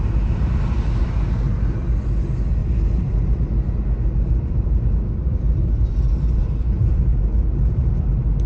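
Steady low rumble of a car driving at road speed: engine and tyre noise with no sudden events.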